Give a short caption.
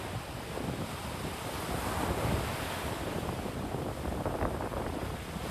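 Ocean surf breaking and washing onto a sandy beach in slow, continuous swells, with wind buffeting the microphone.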